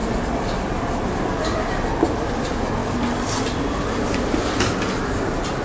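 Marker pen writing on a whiteboard: faint squeaks and scratches of the strokes, with a single light tap about two seconds in.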